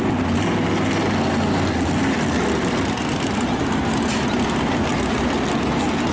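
Steady engine drone over a broad background rush, with a low hum that fades about two seconds in.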